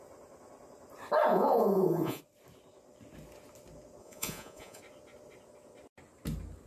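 A small dog gives one drawn-out bark lasting about a second, its pitch falling. Later comes a single sharp click and then a soft low thump as the dog rears up and paws at lacquered furniture.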